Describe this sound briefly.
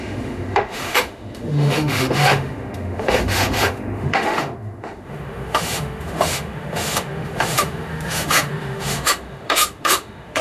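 Large kitchen knife cutting raw chicken breast into small pieces on a plastic cutting board: irregular knocks of the blade on the board, with scraping and slicing between the strokes.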